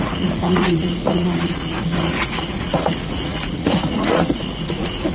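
Cardboard and a plastic bottle being shifted on a concrete floor: short scattered scrapes and clicks, a few louder ones near the end. Crickets trill steadily in the background.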